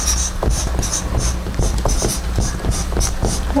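Marker pen scratching across a white cardboard board in quick short strokes, about three a second, as letters are written.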